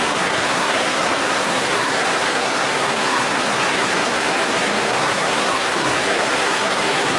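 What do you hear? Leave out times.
Mountain creek rushing steadily, a loud, even sound of running water with no breaks.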